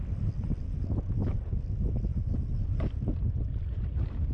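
Boat running at speed across open water, with heavy wind rumble on the microphone and irregular knocks and splashes of the hull on the waves.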